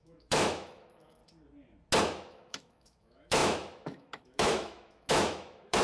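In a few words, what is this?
pistol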